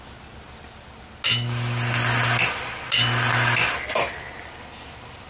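A 24 V AC relay on a mains-powered home-built e-cigarette mod clicking in and out as it is fired: two presses of about a second each, each with a steady low electrical hum and a hiss from the firing atomizer while the relay is held, then one quick extra click.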